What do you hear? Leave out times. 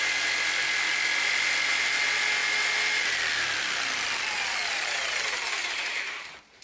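Skil 500-watt jigsaw running and cutting a thin piece of wood, its motor pitch dipping and rising as it works.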